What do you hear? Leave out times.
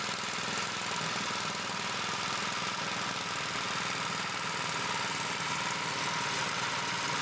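Small air-cooled single-cylinder engine running steadily, turning a homemade boat motor's belt-driven propeller shaft with the propeller spinning in open air.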